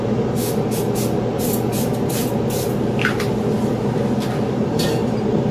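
A spray bottle misting in short hissing puffs, about ten of them, irregularly spaced, over a steady low hum.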